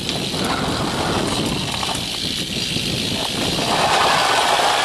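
Steady, loud, rough rolling and scraping of a BMX bike's wheels and pegs on a concrete skatepark ledge, growing brighter and harsher about four seconds in.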